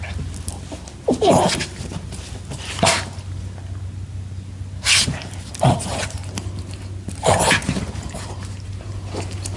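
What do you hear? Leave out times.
Boston terrier and miniature pinscher play-fighting at close range.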